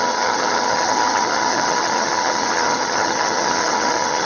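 Shop vacuum running steadily, pulling air through the hose of a two-bucket cyclone dust separator: an even rushing noise with a steady whine.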